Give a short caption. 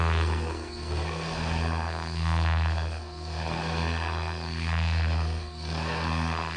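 Oxy5 electric RC helicopter flying aerobatics.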